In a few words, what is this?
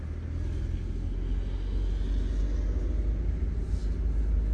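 car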